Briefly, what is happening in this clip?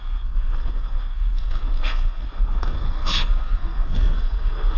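Wind buffeting an action camera's microphone over the wash and slap of seawater around a stand-up paddleboard, with a few sharp splashes.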